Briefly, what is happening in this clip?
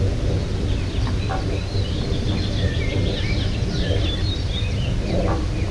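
Small birds chirping and singing in the background over a steady low outdoor rumble, all faint.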